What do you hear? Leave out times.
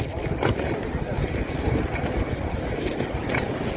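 Steady rumble of inline skate wheels rolling over pavement, with wind buffeting the phone's microphone and a few sharp clicks.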